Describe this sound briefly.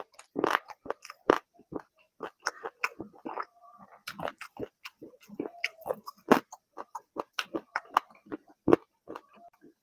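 Close-miked eating sounds: chewing with frequent wet lip smacks and mouth clicks, irregular and continuous, as a mouthful of rice and curry eaten by hand is chewed.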